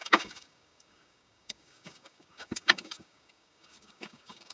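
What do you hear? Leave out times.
Wide tape being pulled off its roll and laid onto a plywood board.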